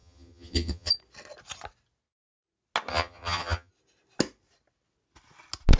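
A scattered run of short, sharp clicks and taps, some in quick pairs and clusters, then a loud thump about five and a half seconds in.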